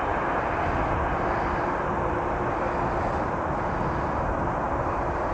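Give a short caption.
Airliner engines.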